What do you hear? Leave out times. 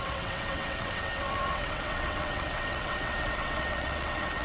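2006 Peterbilt 335 crane truck's Caterpillar C7 inline-six diesel running as the truck drives slowly and turns.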